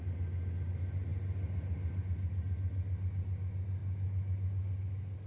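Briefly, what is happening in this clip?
Several diesel-electric freight locomotives in multiple passing slowly, their engines running with a steady deep drone.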